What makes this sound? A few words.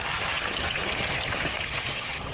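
frying onions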